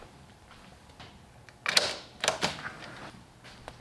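A few short, sharp clicks and rustles over a quiet room. The loudest comes about two seconds in, two more follow about half a second later, and a last one comes near the end.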